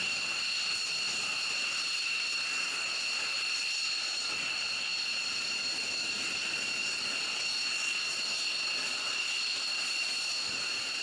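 F-15J fighter's twin F100 turbofan engines idling on the ground: a steady high-pitched jet whine made of several held tones over a rushing hiss, unchanging throughout.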